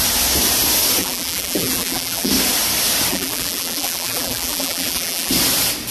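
A steady hissing noise with a few faint, soft knocks.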